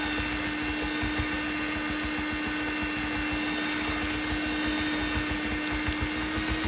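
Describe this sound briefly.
Electric hand mixer running steadily, its beaters whipping cream in a glass bowl.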